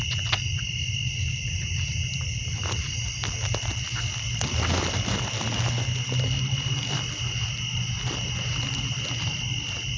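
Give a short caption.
Chorus of night insects trilling steadily at two high pitches.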